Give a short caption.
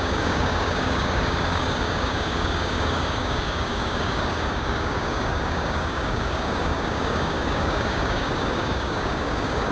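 Steady rush of air over a model airplane's onboard camera in flight, with a faint steady hum of its motor and propeller beneath it.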